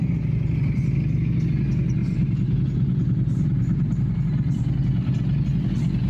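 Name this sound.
motorcycle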